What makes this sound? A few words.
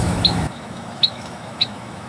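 red-winged blackbird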